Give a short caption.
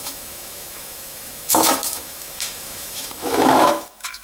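Whole sweet potatoes set down one by one on a baking tray.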